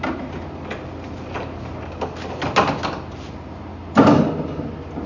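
Knocks and clatter of hands working inside a bare refrigerator compartment, with one loud knock about three and a half seconds in.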